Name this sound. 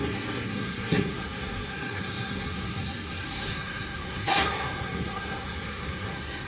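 metal clang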